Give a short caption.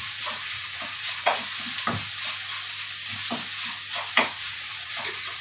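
A chilli stir-fry sizzling in a steel wok.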